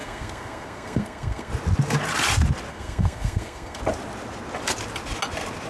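Scattered knocks, clicks and a scrape of a water meter chamber cover being lifted off and hands reaching into the meter box, with a short scraping rustle between one and a half and two and a half seconds in.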